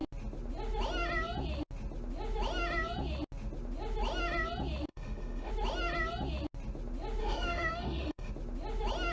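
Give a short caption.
A small child's voice saying "meow" in imitation of a cat. The same short clip repeats over and over.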